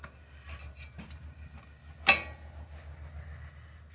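Small clicks and taps of hand tools being handled, picking through a screwdriver bit set, with one sharp click about two seconds in, over a low steady hum.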